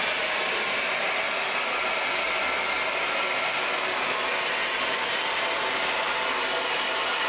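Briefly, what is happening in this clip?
Plasma cutter torch on a CNC plasma table cutting through sheet steel: a steady, loud hiss of the arc and compressed-air jet.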